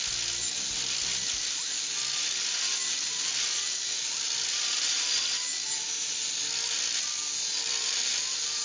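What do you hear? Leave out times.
Angle grinder with a flap disc grinding the cutting edge of a steel mulching mower blade held in a vise.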